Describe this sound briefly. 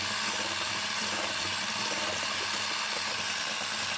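Handheld electric mixer running steadily with an even motor hum, its beaters whisking eggs and sugar in a plastic bowl to beat them into a foam.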